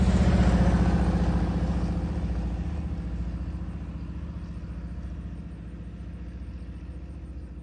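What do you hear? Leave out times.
Road vehicles passing close by, one after another.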